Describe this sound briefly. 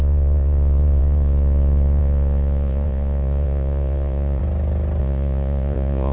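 Earthquake Tremor X124 12-inch subwoofer playing free air.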